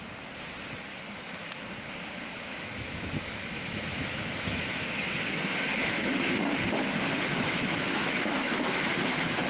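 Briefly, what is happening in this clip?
Electric passenger train passing close by.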